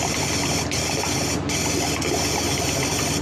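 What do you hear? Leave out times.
Airbrush spraying paint, a hiss of air and paint. It comes first in a few short bursts.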